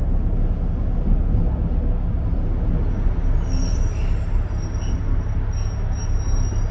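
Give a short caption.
Cabin of a JR Hokkaido 261 series diesel train running in toward a station: a low, steady rumble.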